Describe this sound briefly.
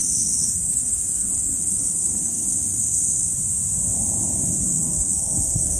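Steady, high-pitched insect drone from the surrounding trees, over a low rumble of wind on the microphone.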